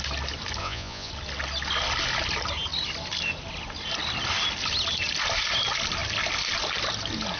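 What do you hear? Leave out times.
Shallow muddy water splashing, sloshing and trickling on and off as people wade and grope by hand for fish in a drained pond.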